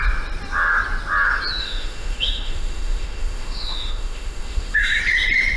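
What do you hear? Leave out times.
Several birds calling and chirping.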